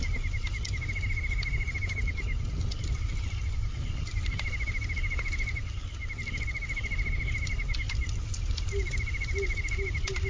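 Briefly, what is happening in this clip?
Bonfire crackling with a steady low rumble and scattered sharp pops.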